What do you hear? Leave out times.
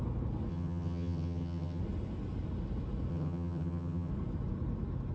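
Car cruising uphill, heard from inside the cabin: steady tyre and road noise under a low engine hum.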